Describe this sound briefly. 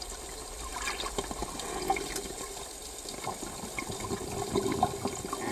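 Underwater sound picked up by a camera held below the surface: a steady water rush and gurgle, with irregular bumps and bubbling throughout.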